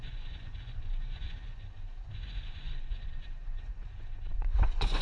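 Wind rushing over the microphone of a camera held out of a moving Jeep's window, with the rumble of the Jeep driving on a dirt road. The noise swells about four and a half seconds in and turns to a louder, brighter rush near the end.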